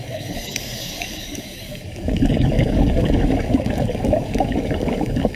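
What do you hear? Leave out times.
Scuba diver breathing through a regulator, heard underwater.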